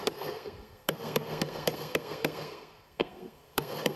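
A hammer tapping a new oil seal into its press-fit bore in a belt-tensioner arm: runs of sharp metal-on-metal taps, about four a second, each with a short high ring, as the seal is started into the hole.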